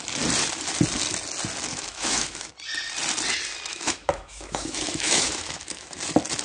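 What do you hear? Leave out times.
Clear plastic polybags around packed t-shirts crinkling and rustling as a hand moves them about inside a cardboard box.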